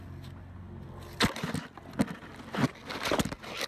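Handling noise on the phone's microphone: a run of irregular knocks and scrapes, starting about one and a half seconds in, as the phone is moved against clothing, over a steady low hum.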